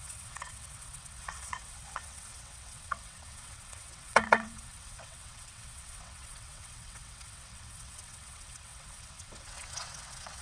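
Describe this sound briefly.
Potatoes and onions sizzling in a metal pot over a wood campfire, stirred with a wooden spatula that scrapes and taps the pot.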